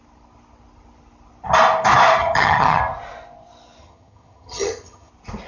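A loaded barbell is racked onto a power rack's steel hooks about two seconds in. It makes a quick run of loud metal clanks and a short ring that fades within about a second. Two fainter, shorter knocks come near the end.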